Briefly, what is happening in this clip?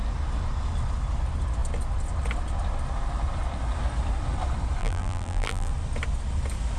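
Car driving slowly in dense city traffic: a steady low rumble of road and engine noise.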